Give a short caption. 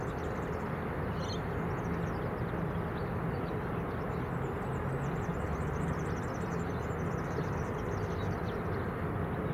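Steady low hum of a distant idling diesel locomotive.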